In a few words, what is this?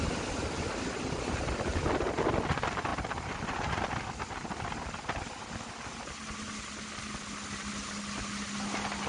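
jet ski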